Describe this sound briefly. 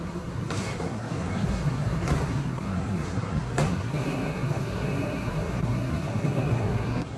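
Commercial kitchen noise: a steady low rumble.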